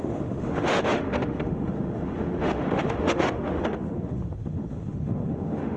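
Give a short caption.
Wind buffeting the microphone while skiing downhill, with short scrapes of ski edges on packed snow.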